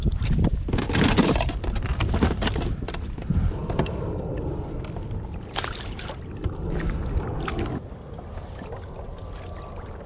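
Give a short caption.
Wind noise on an action camera's microphone, with water sloshing against a kayak and scattered clicks and knocks from handling.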